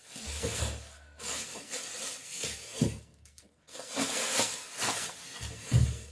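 Thin plastic carry bags crinkling and rustling in several separate bursts as vegetables are pulled out of them, with a few soft knocks as items are set down.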